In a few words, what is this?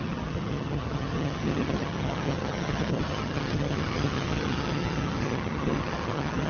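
jet airliner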